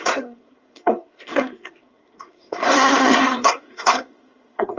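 Cardboard label cores being cut on a core cutter: one harsh rasping cut about a second long midway, with short clicks and knocks of the cutter and core before and after it.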